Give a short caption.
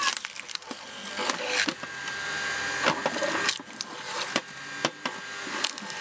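Electric cone log splitter: the motor-driven threaded steel cone screws into log rounds and bursts them apart, with dense cracking, snapping and splintering of wood, over a steady motor whine. The splitting goes in bouts with a few brief lulls between pieces.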